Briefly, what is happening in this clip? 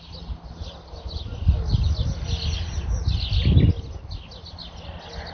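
Many small birds singing and chirping together, a dense chorus of short high calls and trills.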